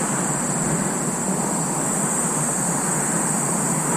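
Steady, high-pitched chorus of insects, with faint background hiss.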